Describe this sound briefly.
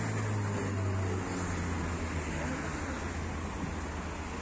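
Street traffic.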